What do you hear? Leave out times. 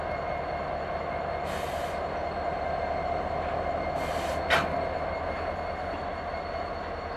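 Canadian National SD70M-2 diesel locomotive rolling slowly past.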